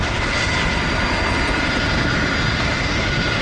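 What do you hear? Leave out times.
Jet engines of the Shuttle Carrier Aircraft, a four-engined Boeing 747 carrying the Space Shuttle, running as it taxis: a steady roar with a high-pitched whine, growing gradually louder.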